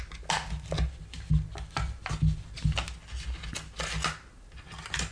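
Fingers picking and tugging at the stuck peel-off lid of a plastic Snack Pack gel cup, giving irregular crackles and clicks of plastic and foil; the lid is hard to get off.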